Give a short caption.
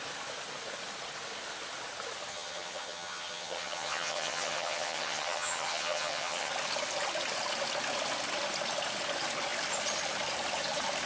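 Spring water running and trickling over stone slabs and rocks in a small brook channel.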